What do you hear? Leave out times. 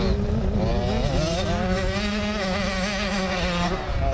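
Motocross bike engine revving up and down as it is ridden, its pitch rising and falling again and again over a steady low rumble.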